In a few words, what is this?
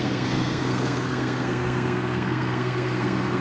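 engine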